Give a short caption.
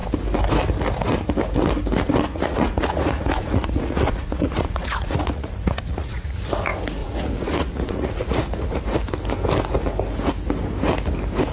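Close-miked crunching and chewing of purple shaved ice, bitten off a spoon mouthful after mouthful: a dense run of sharp crisp crackles.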